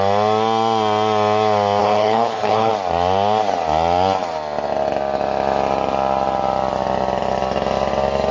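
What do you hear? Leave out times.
Stihl chainsaw running at full throttle while ripping lengthwise along a coconut palm log.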